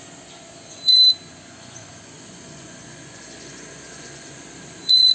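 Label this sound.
low-battery alarm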